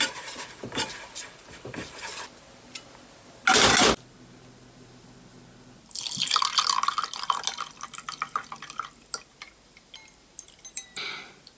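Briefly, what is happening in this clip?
Home cooking of an omelette on a gas stove: a steady low hum under rapid clicking and the patter of beaten egg poured into a frying pan.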